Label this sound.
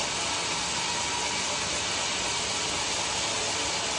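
sawmill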